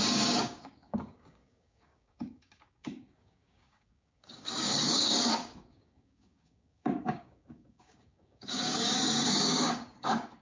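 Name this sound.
cordless drill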